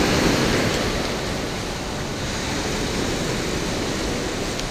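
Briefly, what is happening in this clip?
Ocean surf washing and breaking around the feet.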